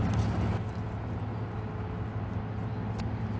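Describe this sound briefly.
Two Cairn Terrier puppies play-fighting.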